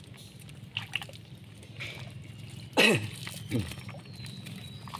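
A person coughs once, sharply, about halfway through, followed by a smaller cough or throat-clear a moment later. Faint wet ticking and crackling runs underneath.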